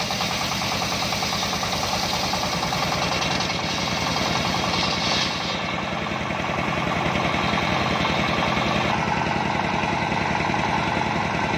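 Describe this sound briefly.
Single-cylinder stationary diesel engine running steadily, belt-driving a large circular saw blade.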